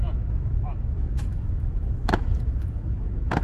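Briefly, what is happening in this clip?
Sharp stamps and clicks from ceremonial guards' boots and rifles on stone paving as the changing of the guard gets under way.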